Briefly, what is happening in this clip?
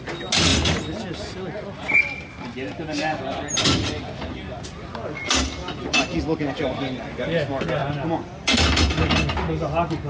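Indistinct voices of players around an outdoor ball hockey rink, with a handful of sharp knocks from sticks and ball on the plastic court and dasher boards.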